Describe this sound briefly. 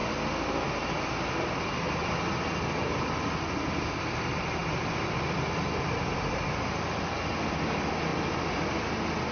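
Trailer-mounted wood crusher (wood chipper) running steadily while chipping wood, a continuous loud mechanical drone with a steady high whine over it.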